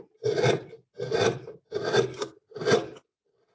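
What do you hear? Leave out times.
Hand-pushed carving gouge cutting texture into the surface of a wooden bowl.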